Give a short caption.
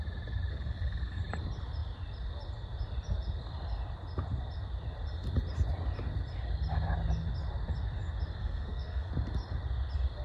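Insects calling steadily, a constant high trill with rows of short repeated chirps above it, over a low steady rumble.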